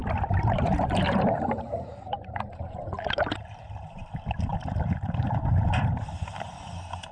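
Underwater sound of a scuba diver's breathing: exhaled bubbles from the regulator gurgle past the microphone in bursts, loudest in the first two seconds and again about three and a half seconds in. A steady low rumble of river current runs beneath.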